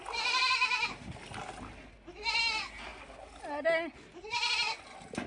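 Goat bleating four times, each call short and wavering, coming about a second or so apart.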